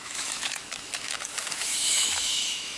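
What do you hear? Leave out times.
Plastic food packet crinkling and rustling as it is handled and opened.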